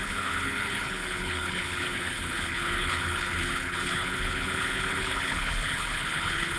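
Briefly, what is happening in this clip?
Snowmobile engine running at trail speed, its pitch rising and falling with the throttle, with wind rushing over the helmet-mounted camera.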